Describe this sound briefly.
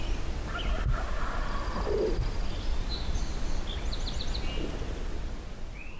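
Wild turkeys calling.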